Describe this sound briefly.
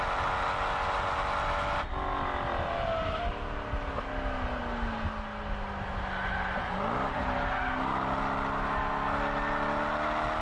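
Chevrolet Corvette C5 Z06's LS6 V8 heard from inside the cabin, accelerating hard with the revs climbing and dropping at several upshifts.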